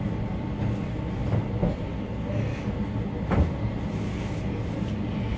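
Steady low hum with a few light knocks, the clearest about three and a half seconds in.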